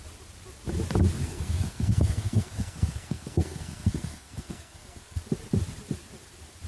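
Irregular low thumps and rumbling on the camera's microphone, starting about half a second in, with a few sharper knocks among them.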